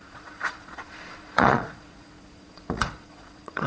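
Four sharp metal clunks as a new wheel hub assembly is handled and set down on a tiled floor, the loudest about one and a half seconds in, with some rustling of its plastic wrapping.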